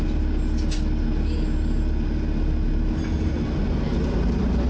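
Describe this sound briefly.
Volvo B7TL double-decker bus's diesel engine running under way, heard from inside the passenger saloon as a heavy low drone, with a few light rattles.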